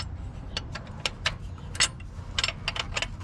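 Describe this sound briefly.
Hand tools and metal parts clinking and clicking irregularly as a bracket and its bolts are fitted on an engine, over a steady low hum.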